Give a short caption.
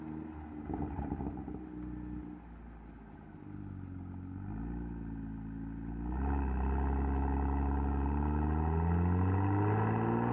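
BMW M2's turbocharged inline-six engine and exhaust accelerating through the gears.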